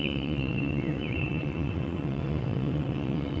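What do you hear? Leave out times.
City ambience: a steady low rumble of distant traffic that slowly grows louder.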